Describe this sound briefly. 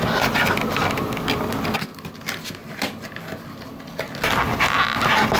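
Thin printed cardboard being handled, bent and folded by hand: irregular rustling and crinkling with frequent sharp clicks and taps.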